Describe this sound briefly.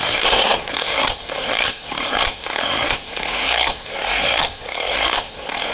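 12V cordless electric impact wrench with a deep socket tightening a wheel lug nut. A short whir as the nut runs down the stud.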